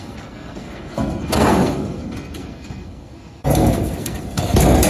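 Thin sheet-steel shed panels and parts being handled, rattling and flexing, with a sudden loud clatter a little over halfway through and a few sharp bangs near the end.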